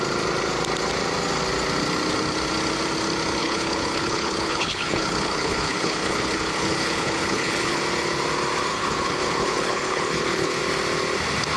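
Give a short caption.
Onboard sound of a rental go-kart's Honda 270 cc single-cylinder four-stroke engine under racing load. Its pitch climbs steadily along the straights and drops back several times as the kart slows for corners.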